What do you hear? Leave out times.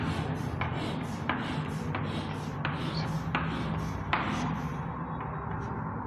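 Chalk scraping on a chalkboard as short lines are drawn.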